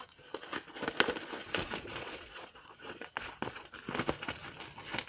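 Plastic bubble wrap crinkling and crackling in the hands as a parcel's wrapping is pulled apart, in irregular small crackles.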